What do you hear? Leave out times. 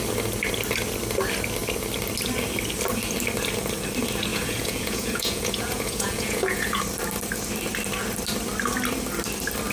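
A thin stream from a kitchen faucet trickling into a stainless steel sink, with many small, irregular drip and splash ticks on the steel.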